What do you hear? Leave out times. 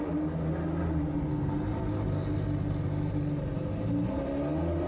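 Ferrari F50's V12 engine pulling away at low speed.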